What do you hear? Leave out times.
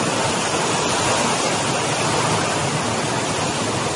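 Heavy typhoon rain pouring down steadily, an even hiss.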